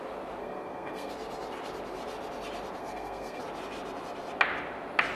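Chalk writing on a chalkboard: faint scratching strokes as words are written, with two sharper clicks about four and a half seconds in, half a second apart.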